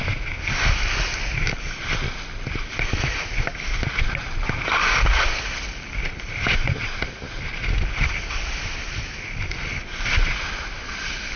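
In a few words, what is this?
skiing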